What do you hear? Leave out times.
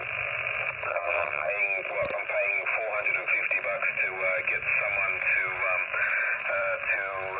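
Single-sideband voice on the 40-metre band coming through the speaker of a Yaesu FT-817-family transceiver. The speech is narrowed to a thin, telephone-like band over a steady hiss of static.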